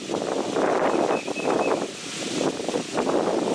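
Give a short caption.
Wind buffeting the microphone in uneven gusts, with leaves rustling in the trees.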